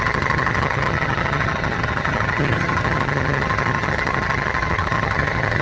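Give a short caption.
Motorcycle engines idling.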